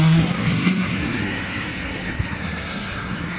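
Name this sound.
car engine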